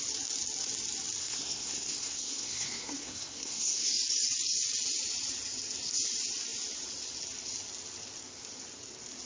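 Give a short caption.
Dosa batter sizzling with a steady high hiss on a hot non-stick tawa as it is spread in circles with a ladle.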